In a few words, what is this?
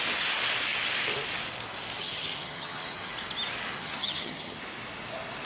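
hose spray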